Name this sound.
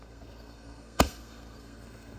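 Roman candle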